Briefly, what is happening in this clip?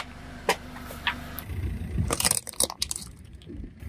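A car tyre rolling slowly over plastic objects, a toy bubble machine, a cordless phone handset and small plastic toys, crushing them with sharp cracks and snaps over the car's low engine rumble.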